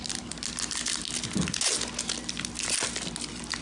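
Foil wrapper of a Pokémon trading card booster pack being torn open and crinkled by hand: a run of sharp crackles, loudest about two seconds in.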